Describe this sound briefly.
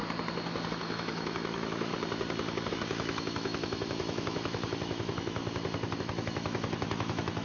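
Aircraft engines running at high power.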